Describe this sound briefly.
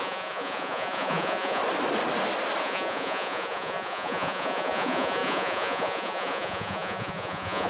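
Sea waves washing ashore.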